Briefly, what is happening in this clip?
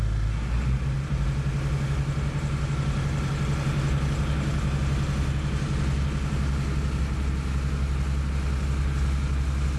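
Passenger ferry boat's engine running steadily, heard from inside the passenger cabin.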